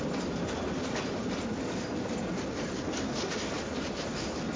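Steam-hauled passenger train's carriages rolling along the track: a steady loud rumble, with the wheels clicking over the rail joints.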